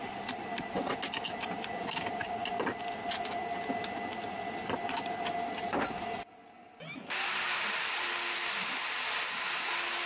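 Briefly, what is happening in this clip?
CNC router's AMB spindle running while a fine end mill carves through epoxy-filled wood, a steady machine noise with a faint whine.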